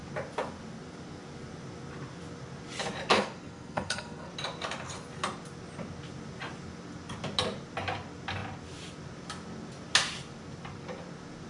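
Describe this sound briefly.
Steel connecting rods and pistons clinking and knocking as they are loaded into and lifted out of an induction rod heater and pin-fitting fixture.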